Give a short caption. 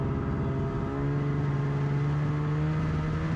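1974 Arctic Cat Cheetah 340 snowmobile's Kawasaki 340 two-stroke engine running under way while breaking a trail through snow. The engine speed stays steady for stretches and shifts up and down several times.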